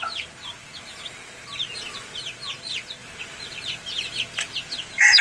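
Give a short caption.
Young chickens and chicks peeping and clucking.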